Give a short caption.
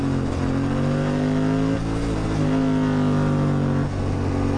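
A Royal Enfield Interceptor 650's parallel-twin engine sounds through a Red Rooster full-system aftermarket exhaust while riding.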